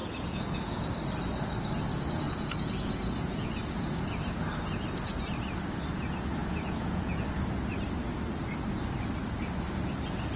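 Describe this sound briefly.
Outdoor ambience.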